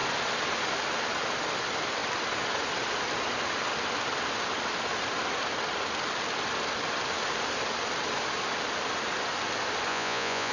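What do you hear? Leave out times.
Steady rush of breaking surf and churning water at a river mouth, an even noise without a clear rhythm.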